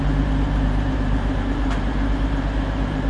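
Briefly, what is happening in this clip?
Class 222 Meridian diesel multiple unit's underfloor Cummins diesel engines idling with a steady low hum while the train stands at the platform.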